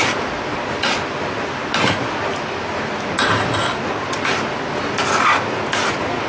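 Metal spoon scraping and clicking against a metal bowl in short strokes about once a second, working freshly separated butter in cream with cold water.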